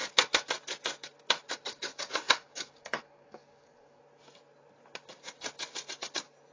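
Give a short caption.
Chef's knife chopping celery on a plastic cutting board.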